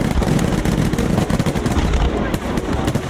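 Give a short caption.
Fireworks barrage: many shells firing and bursting in rapid succession, a dense, unbroken run of booms and crackles.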